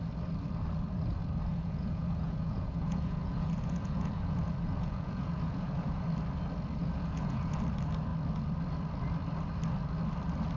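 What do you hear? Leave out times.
Steady, low wind rumble on a handlebar-mounted camera's microphone while riding a road bike on asphalt.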